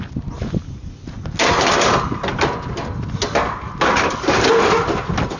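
Scrap metal and a satellite dish being shoved and rattled into a pickup truck bed: clattering and scraping in two longer stretches, about one and a half seconds in and again about three and a half seconds in, over a low rumble.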